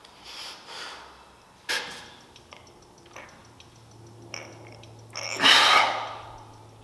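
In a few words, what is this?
breathing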